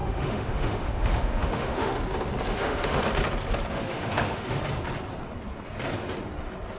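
Town street ambience: a steady, even mix of background noise with a few faint knocks or clicks.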